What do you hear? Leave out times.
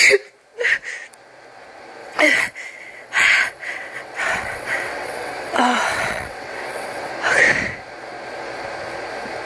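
A person sneezing again and again, with sharp gasping in-breaths building up between the sneezes.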